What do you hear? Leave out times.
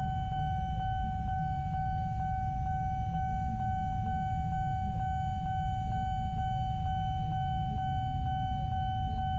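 Level-crossing warning alarm sounding one steady, unbroken high tone, over the low rumble of motorcycles idling at the closed gate.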